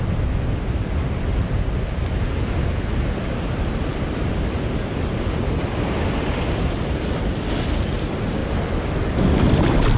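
Ocean surf washing over a rocky reef shore, with steady wind rumbling on the microphone. Near the end, closer water sloshing and splashing over the rocks comes in louder and brighter.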